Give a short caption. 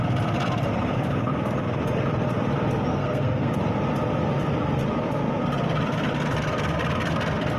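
Diesel-hauled passenger train passing slowly: a steady rumble of the locomotive's engine and the carriages' wheels rolling over the rails. The train is held to about 20 km/h by a speed restriction over a newly laid turnout and new sleepers.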